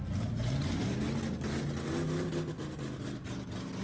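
Demolition derby car's V8 engine revving loudly, the pitch climbing and falling as it accelerates, with a rough crackle over it.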